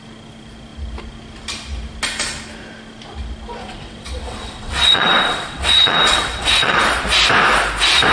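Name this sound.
coolant suction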